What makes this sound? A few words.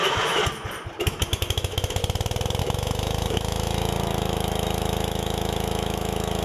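tractor engine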